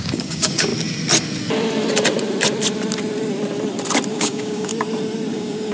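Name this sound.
cordless drill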